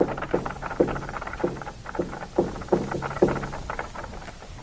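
Marker writing on a whiteboard: a run of short, irregular strokes a few tenths of a second apart, which thin out about three seconds in.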